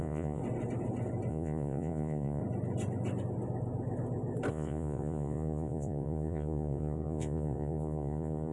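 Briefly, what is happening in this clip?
Fishing boat's engine running at a steady speed, a loud continuous low drone with no change in pitch.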